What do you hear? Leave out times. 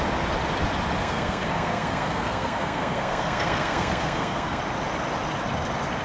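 A freight train of covered steel wagons rolls past and away along the track with a steady rumble of wheels on rail.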